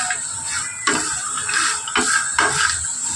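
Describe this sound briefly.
Wooden spatula stirring and scraping dry-roasting peanuts, coconut slices, cashews and sesame seeds around a steel kadai: a run of irregular scrapes and rattles.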